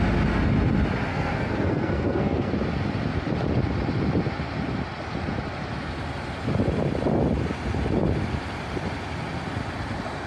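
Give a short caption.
Diesel engine of a Terex 220-ton mobile crane running steadily.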